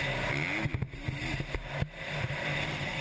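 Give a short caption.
KTM 350 SX-F's single-cylinder four-stroke engine revving up and down repeatedly as the dirt bike is ridden hard on a motocross track, heard through a helmet-mounted camera.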